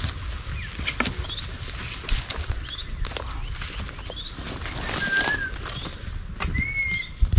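Footsteps crunching through dry grass and twigs, with a bird repeating a short high chirp about once a second and giving two longer whistled notes about five and six and a half seconds in.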